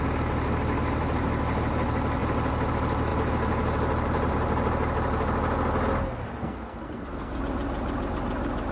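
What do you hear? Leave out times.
Scania P 93HL truck's diesel engine running steadily while it drives the loader crane's hydraulics.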